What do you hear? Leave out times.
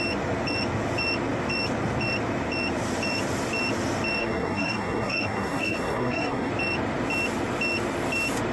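A warning beeper in a vehicle cabin sounds regular short beeps.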